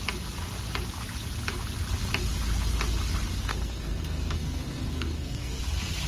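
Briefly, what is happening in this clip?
Whole giant gourami (elephant ear fish) deep-frying in a pan of hot oil, its skin crisping. The oil sizzles steadily.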